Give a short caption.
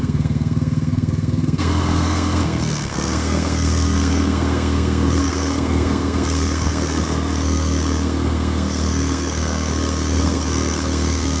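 Motorcycle engine running on the move, its pitch rising and falling with changes of speed.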